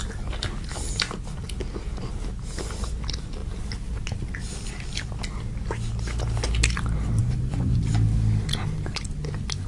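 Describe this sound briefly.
Close-miked biting and chewing of chocolate-and-almond-coated ice cream bars, the hard chocolate shell breaking in many small, sharp crackles.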